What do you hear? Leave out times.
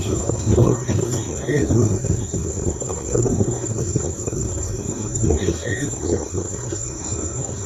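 Steady high-pitched chorus of insects, with scattered short bird chirps over an irregular low rumble.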